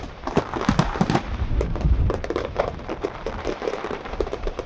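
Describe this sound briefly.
Fireworks display.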